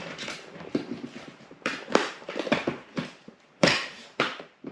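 Handling noise: rustling with a string of light clacks and knocks, the loudest about three and a half seconds in, as hard objects are picked up and set down.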